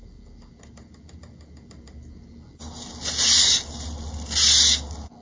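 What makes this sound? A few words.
rubbing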